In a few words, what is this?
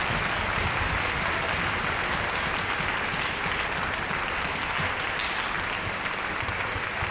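applause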